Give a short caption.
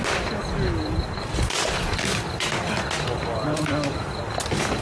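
Sword blows striking shields and armour during armoured sparring.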